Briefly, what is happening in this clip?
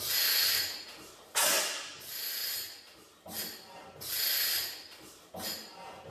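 Fairbanks Morse type N single-cylinder stationary engine running slowly on propane.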